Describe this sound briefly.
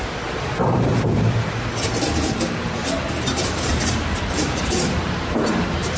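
Steel wire grid panels and rods clanking and scraping against each other as they are handled on a concrete workbench.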